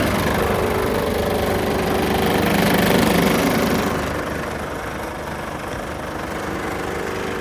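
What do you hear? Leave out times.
Scania P450 truck's 13-litre inline-six diesel idling steadily.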